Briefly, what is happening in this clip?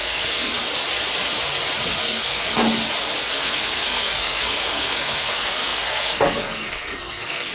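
Bathtub faucet turned on and water running hard into the tub.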